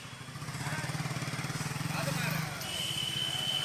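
An engine running with a rapid, even low putter that builds about half a second in and eases after the middle, with voices talking in the background.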